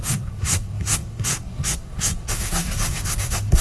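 Colored pencil scratching across sketchbook paper in quick, even back-and-forth shading strokes, about four or five a second, fading in the second half, with a single soft knock near the end.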